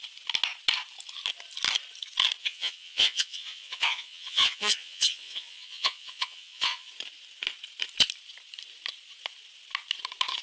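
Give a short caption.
Close-miked chewing of a crumbly white food.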